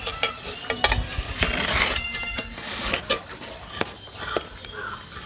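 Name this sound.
spoon and pot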